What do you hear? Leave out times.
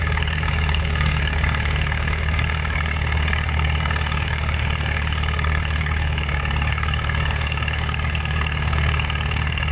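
Oliver Hart-Parr 18-27 tractor engine running hard and steady under load as it pulls a weight-transfer sled.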